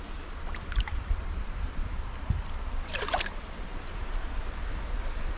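Shallow river water trickling and lapping around a person's hands as a Murray cod is released, with a brief splash about three seconds in as the fish goes.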